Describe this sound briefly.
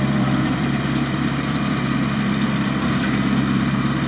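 Tractor diesel engine running steadily under load, pulling a McHale F5500 round baler that is picking up rows of cut grass.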